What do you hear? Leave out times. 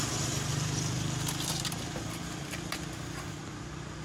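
Road traffic passing close by.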